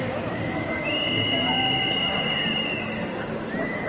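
Several whistles blown in long, steady blasts that overlap, one starting about a second in and holding for about two seconds, another near the end, over a background of voices.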